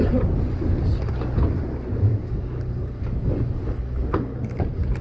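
Steady low rumble of a fishing boat's engine, mixed with wind on the microphone, with a few light knocks and clicks on deck in the second half.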